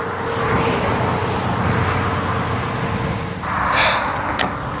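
Road traffic: a steady hiss of cars going by on a highway, with one louder swell about four seconds in as a vehicle passes close.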